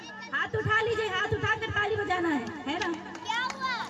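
Children's voices and chatter close by, with a couple of rising cries near the end, over a steady low hum.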